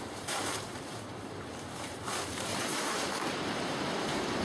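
Rustling and handling noise from a hand-held camera being carried, with brief scuffs about half a second in and again around three seconds in, and a low rumble building near the end.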